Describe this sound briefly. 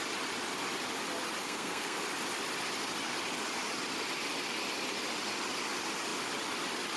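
Lower Falls of the Yellowstone River: a large waterfall's steady rush of heavy water plunging over its brink, heard close up.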